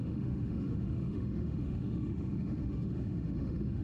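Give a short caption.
Cabin noise of a Boeing 737-800 on its takeoff roll: its CFM56 jet engines run steadily at takeoff thrust, with a steady whine over a heavy rumble from the wheels on the runway.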